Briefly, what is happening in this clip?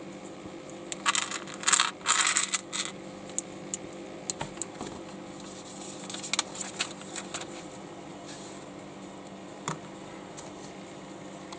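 Plastic LEGO bricks clicking and clattering as they are pressed together and handled.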